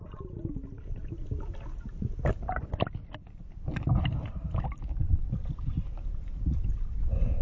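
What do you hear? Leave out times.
Water sloshing and gurgling around a camera moving between underwater and the surface, with scattered knocks and splashes.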